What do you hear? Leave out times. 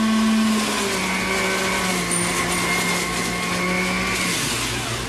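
Breville centrifugal juicer running loud.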